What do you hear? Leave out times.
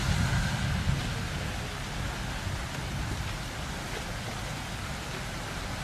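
Steady rain and wind noise during a thunderstorm.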